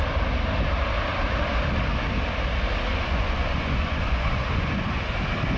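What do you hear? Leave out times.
Twin jet engines of a KLM Airbus A330-200 at takeoff power during its takeoff roll: a loud, steady roar with a deep rumble underneath.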